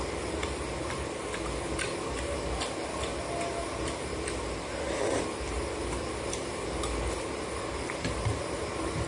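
A person eating from a bowl with a metal spoon: scattered sharp clicks over a steady low hum. The sound cuts off suddenly near the end.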